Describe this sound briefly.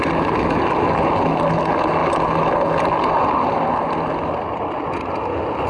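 Model train running on its track, heard from a camera aboard one of the coaches: a steady rumble of wheels and running gear.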